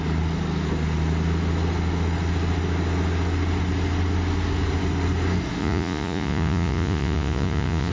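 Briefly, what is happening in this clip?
Heavy diesel construction machinery running, a loud deep engine drone that drops away briefly and comes back several times.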